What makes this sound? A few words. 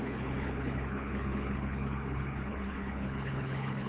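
truck engine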